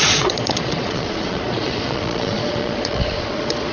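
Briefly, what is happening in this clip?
Small metal clicks and scraping from a screwdriver working a retaining pin into the door-lock knob hardware on a door panel, ending as the pin snaps into place.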